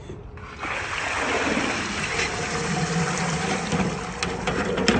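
Seasoned boil water streaming and trickling out through the holes of an aluminum crawfish basket as it is lifted out of the pot, starting about a second in. A few light clicks near the end.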